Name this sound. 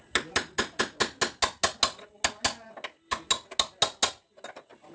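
hammer and chisel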